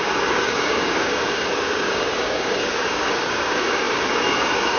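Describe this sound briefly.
Handheld hair dryer running steadily: a constant rush of blown air with a thin, steady whine on top.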